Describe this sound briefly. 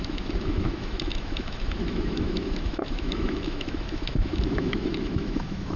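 Muffled underwater sound picked up by a camera under water.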